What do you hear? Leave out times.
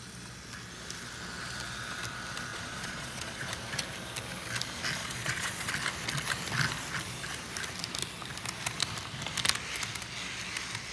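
Model freight train rolling past close by, its wheels clicking and rattling steadily over the track, over a steady low hum.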